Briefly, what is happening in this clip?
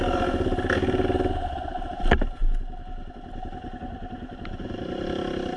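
Dirt bike engine running on a rough trail.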